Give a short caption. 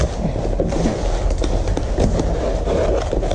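Plastic foam wrapping rustling and crinkling as it is pulled off a long rolled parcel, with the roll rubbing against a tabletop, a steady low handling noise throughout.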